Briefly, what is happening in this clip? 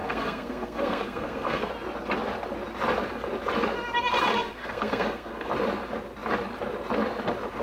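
Goat being hand-milked: rhythmic squirts of milk hitting milk in a plastic bucket.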